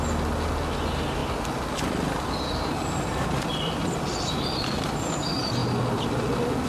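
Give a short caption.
Garden ambience.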